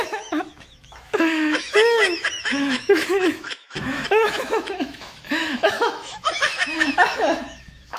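A man laughing hard in three long bouts, with short breaks between them, his voice rising and falling in pitch.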